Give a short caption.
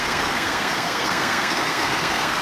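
River rapids rushing and churning around a wooden dugout canoe.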